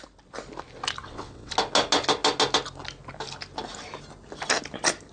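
River snails being sucked and slurped out of their shells by hand, in short sharp slurps with a quick run of them about one and a half seconds in, and shells clicking against a steel plate.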